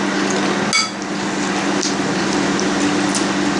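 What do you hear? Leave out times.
Metal spoon clinking against a bowl a few times while stirring chilled cream into shredded mozzarella strands.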